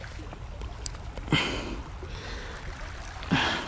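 A man's two short, breathy grunts of effort about two seconds apart, each dropping quickly in pitch, as he strains with a landing net that won't work. Underneath is a steady low rumble of wind on the microphone.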